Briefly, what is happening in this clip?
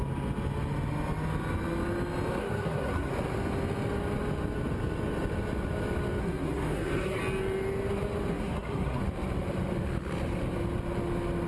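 Motorcycle engine at track speed, heard from an onboard camera under heavy wind rush.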